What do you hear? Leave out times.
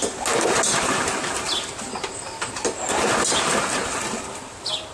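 Honda HRZ216 mower engine being pull-started over and over.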